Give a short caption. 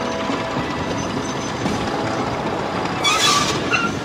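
A slow-moving train of a diesel locomotive and the SAR 520 class streamlined steam locomotive 523 rolling along the track: steel wheels on rail with a few clicks and short wheel squeals.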